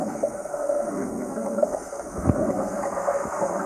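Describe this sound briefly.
Muffled underwater noise picked up by a camera held below the surface.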